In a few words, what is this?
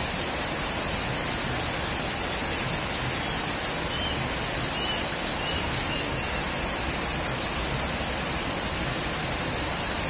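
insect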